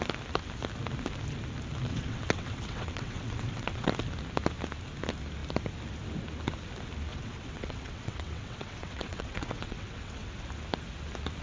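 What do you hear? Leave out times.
Heavy rain falling steadily, with many close, sharp drop impacts.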